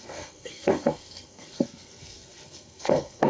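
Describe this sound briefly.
Utensil knocking and scraping against a bowl as the ground pork meatball mixture is stirred: sharp, irregular knocks in small clusters of two to four.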